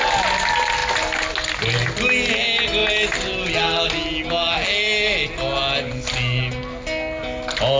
National Chiang Kai-shek Memorial Hall, Taipei - Cheer
A long-time opponent of nuclear energy Taiwanese folk singer, Sony PCM D50 + Soundman OKM II
中正區 (Zhongzheng), 台北市 (Taipei City), 中華民國, 14 June 2013, 21:15